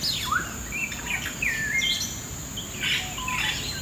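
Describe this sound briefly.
Many birds chirping and whistling at once: short rising and falling whistled calls that overlap without a break, over a steady high-pitched tone.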